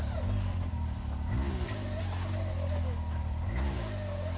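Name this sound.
vehicle engine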